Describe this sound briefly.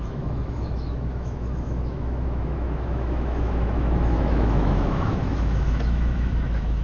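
Outdoor ambience.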